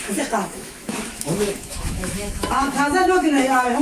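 People talking, with one voice loudest and drawn out over the last second and a half.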